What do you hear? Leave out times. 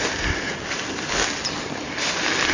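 Footsteps crunching through dry grass at a steady walking pace.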